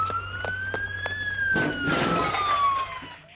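Police siren wailing, sliding up in pitch and falling back in one long sweep, with a new rise starting near the end. Under it run quick, evenly spaced footsteps of someone running, and a rough burst of noise comes about one and a half seconds in.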